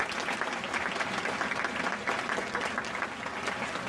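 Crowd applauding with steady clapping.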